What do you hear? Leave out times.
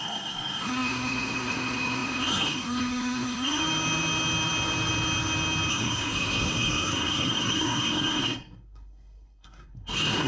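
Milwaukee Fuel cordless drill boring a pilot hole through thin galvanized sheet steel, using a larger bit.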